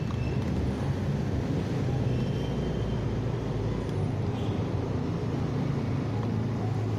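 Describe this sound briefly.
Steady low rumble of motor vehicles, with no clear break or change.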